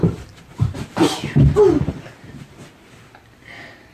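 Children's short wordless shouts and grunts of effort during a play-fight, with a few thumps of feet and bodies on the floor, all in the first two seconds.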